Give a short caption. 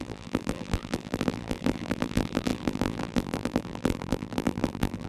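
Fireworks display: a dense, continuous barrage of rapid bangs and pops as shells fire and burst overhead.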